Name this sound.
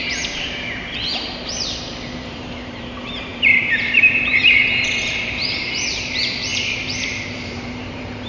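bird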